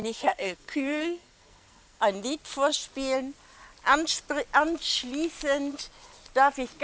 Altonaer Blutsonntag - Gedenktag Justizopfer Altonaer Blutsonntag, 01.08.2009. Teil 1
Rede von Andreas Grutzeck, Schatzmeister der CDU Fraktion & Präsident der Bezirksversammlung Hamburg Altona
Hamburg, 1 August